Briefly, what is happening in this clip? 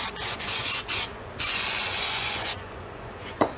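Aerosol spray can hissing in a series of short bursts.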